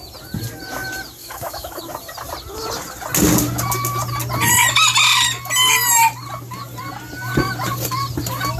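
Bantam chickens clucking, and about three and a half seconds in a bantam rooster crows loudly for roughly two and a half seconds. A steady low hum runs underneath.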